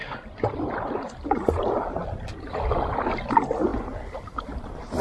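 Kayak paddle strokes through calm water: the blades dip and pull with irregular splashes and drips, and there is a louder splash near the end.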